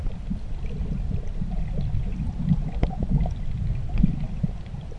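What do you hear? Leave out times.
Underwater sound through an action camera's waterproof housing: a steady, muffled low rumble of water moving past as the diver swims, with faint scattered clicks.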